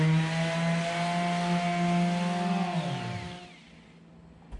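Electric sander fitted with 60-grit sandpaper, scuffing a test panel: its motor spins up at the start, runs at a steady pitch for about three seconds, then winds down and stops.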